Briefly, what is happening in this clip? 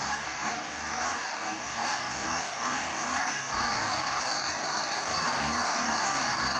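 Heavy diesel engine of a loaded log truck working hard under load.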